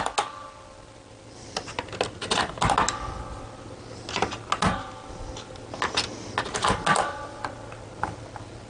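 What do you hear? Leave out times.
Sharp plastic-and-metal clicking as 18650 lithium-ion cells are pushed into the spring-loaded slots of two Nitecore battery chargers, one cell after another. It comes in about five short bursts of clicks with quiet gaps between.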